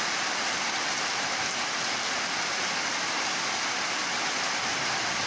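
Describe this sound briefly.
Heavy tropical downpour, rain pouring steadily onto leaves and a puddled dirt yard: a dense, unbroken hiss.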